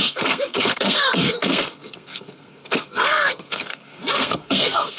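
Martial-arts film fight soundtrack: short yells and grunts from the fighters, with sharp whacks of punches and blows between them. It goes quieter for a moment a little past the middle.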